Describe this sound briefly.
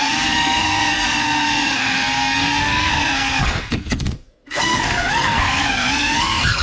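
FPV drone's electric motors and propellers whining, the pitch rising and falling with the throttle.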